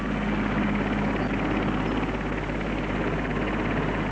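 Twin-turbine Westland Wessex helicopter in flight, a steady, even mix of turbine and rotor noise.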